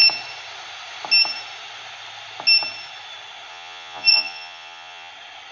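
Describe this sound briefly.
Hot air gun of an 8586D rework station blowing, a steady rush of air with a fan whine.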